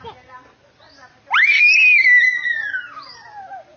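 A young child's long, high-pitched scream: it rises sharply about one and a half seconds in, holds, then slides slowly down over about two seconds.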